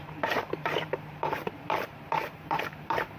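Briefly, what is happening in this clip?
Thick lotion and powder being stirred in a metal basin.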